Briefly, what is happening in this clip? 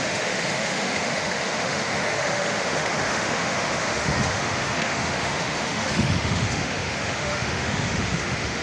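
Sheep bleating over a steady rush of flowing river water: a couple of single bleats early on.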